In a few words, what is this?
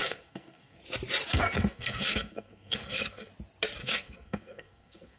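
utensil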